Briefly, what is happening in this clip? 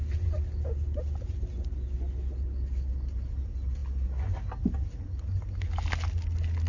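White Jindo puppies moving about in grass and straw around a water basin.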